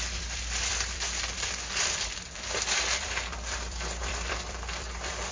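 Clear plastic packaging bag crinkling as it is handled and worked open, with many irregular small crackles throughout.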